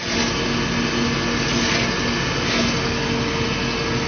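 Surface grinder running, its abrasive wheel grinding a steel workpiece with a steady motor hum. A high grinding hiss swells three times as the reciprocating table carries the work under the wheel.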